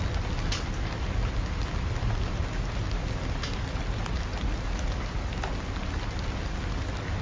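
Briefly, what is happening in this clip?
A steady rain-like hiss with a low rumble beneath it. A few faint light clicks come from small metal parts and a hex key being handled as the model excavator's stick is bolted to the boom.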